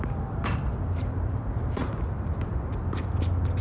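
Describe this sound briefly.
Tennis racket hitting serves on a hard court.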